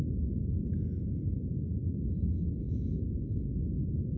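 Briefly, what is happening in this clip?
Distant rumble of a climbing Rocket Lab Electron rocket's nine Rutherford engines: a deep, steady rumble that slowly fades.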